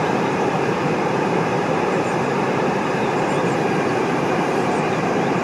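Waterfall rushing steadily, an even, unbroken noise of falling water.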